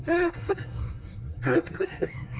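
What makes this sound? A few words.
dog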